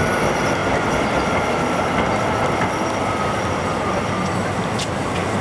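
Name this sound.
tram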